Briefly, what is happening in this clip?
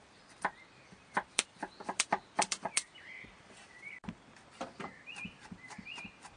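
Large knife chopping shelled walnuts on a thick wooden board: a run of sharp knocks of the blade on the wood.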